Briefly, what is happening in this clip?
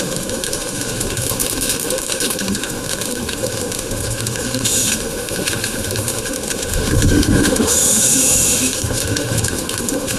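Scuba diver breathing through a regulator, heard underwater.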